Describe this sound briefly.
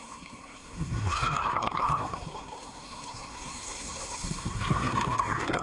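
Scuba regulator exhaust heard underwater.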